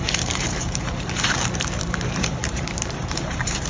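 Foil trading-card booster pack crinkling in the hands as it is opened: a run of small sharp crackles, with one sharper click near the end.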